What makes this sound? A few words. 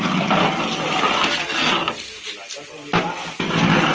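ladle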